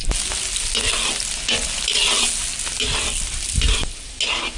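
Sliced onions sizzling as they fry in hot oil in a cast-iron kazan, softening and starting to brown. A metal skimmer scrapes and clicks against the pot again and again as the onions are stirred.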